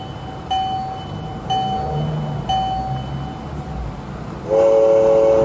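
Soundtraxx Tsunami sound decoder in a Bachmann Climax G-scale model locomotive ringing its bell about once a second, the strikes fading out. About four seconds in, a loud chime steam whistle sounds, held steady.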